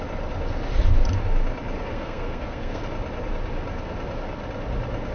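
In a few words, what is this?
room hum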